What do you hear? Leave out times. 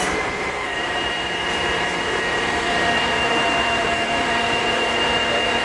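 Tilt-tray tow truck's hydraulic system running with a steady whine made of several tones, which shift as the winch draws a sedan up the tilted tray.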